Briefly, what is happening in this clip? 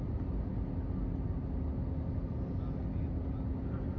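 Steady cabin noise inside an Airbus A320-family airliner on approach: the constant roar of the engines and airflow, with a steady low hum running through it.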